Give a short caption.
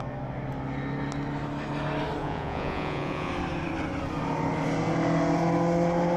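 Several race car engines running hard at once, their notes overlapping and repeatedly rising under acceleration and falling on lifts and gear changes as the cars lap the circuit.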